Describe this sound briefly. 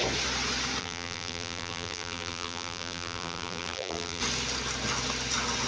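Concrete pump's engine running steadily.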